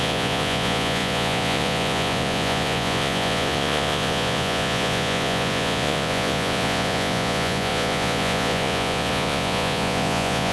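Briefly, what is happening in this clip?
Helicopter in flight heard from inside the cabin: a steady engine and rotor drone with a faint steady whine above it.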